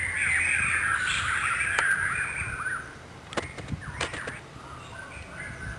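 Birds calling loudly together, a dense run of harsh short calls for about three seconds, followed by a few sharp clicks.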